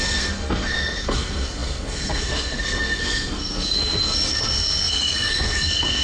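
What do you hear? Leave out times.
Schindler Waggon Be 4/6 tram running along the track, heard from inside the passenger cabin: a steady low rumble of wheels on rail.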